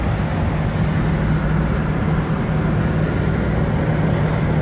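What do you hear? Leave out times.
A steady mechanical hum over a low rumble and noise, as of a machine running continuously.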